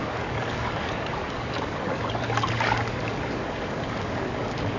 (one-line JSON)
{"title": "椰油村, Koto island - Sound tide", "date": "2014-10-28 15:36:00", "description": "Small port, Sound tide\nZoom H2n MS +XY", "latitude": "22.05", "longitude": "121.51", "altitude": "12", "timezone": "Asia/Taipei"}